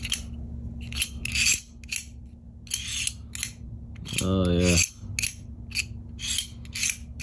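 A Reate Exo-M titanium gravity knife being flicked open and shut over and over: its double-edged Elmax blade slides out and back with short rasps, and locks with sharp metallic clicks, many of them in an irregular run.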